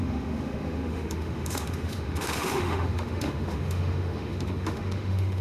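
Metal blade prying and scraping at a pin connector on a circuit board: scattered sharp clicks and one longer scrape about two seconds in, over a steady low hum.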